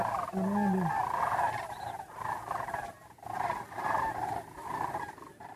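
A flock of large birds calling in flight: many overlapping calls that rise and fall in pitch, loudest at the start.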